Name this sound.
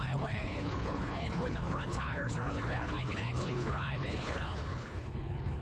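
race car engine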